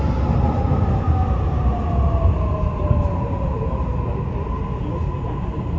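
Toei 6500-series subway train running, its Mitsubishi SiC hybrid VVVF inverter whining over the low rumble of the wheels and motors. The whine falls steadily in pitch over about four seconds as the train slows.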